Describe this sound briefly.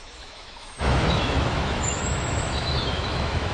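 Outdoor ambience.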